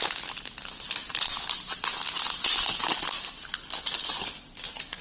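Foil wrapper of a Panini Select Draft Picks trading-card pack being torn open and peeled back by hand: a run of sharp crinkles and crackles that thins out near the end.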